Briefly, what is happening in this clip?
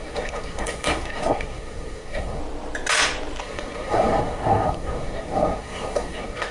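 Close handling noise: fingers and orchid leaves rubbing and rustling right by the microphone.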